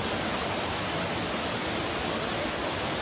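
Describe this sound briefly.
Steady rush of a waterfall, many thin cascades spilling down a mossy cliff into a rocky river: an even, unbroken hiss of falling water.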